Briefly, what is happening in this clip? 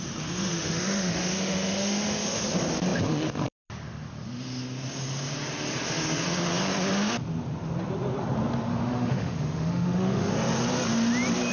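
Rally cars at speed on a gravel stage, engines revving hard and falling back repeatedly through gear changes, with a hiss of gravel under the wheels.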